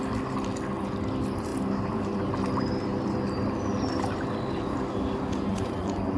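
Canoe paddle dipping and pulling through lake water with small splashes and trickles, over a steady low rumble.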